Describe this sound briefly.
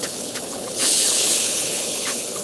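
Marinated chicken thighs sizzling as they are laid one by one onto a hot pellet-grill grate with metal tongs.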